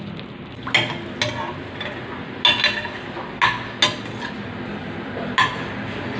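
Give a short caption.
A spoon stirring a chorizo, potato and carrot mixture in liquid in a glass saucepan, knocking against the glass.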